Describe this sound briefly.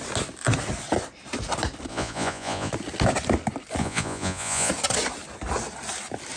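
Packing tape being peeled and torn off a cardboard shipping box, with the cardboard flaps scraping and snapping as they are pulled open.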